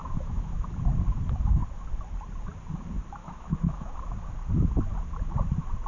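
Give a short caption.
Shallow river water lapping and gurgling right at a camera held at the surface, heard as an uneven, muffled low rumble with small splashes.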